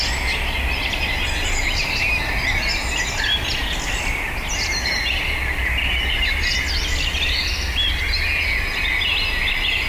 Brno, Lužánky - park ambience
04:15 Brno, Lužánky
(remote microphone: AOM5024/ IQAudio/ RasPi2)
Jihomoravský kraj, Jihovýchod, Česko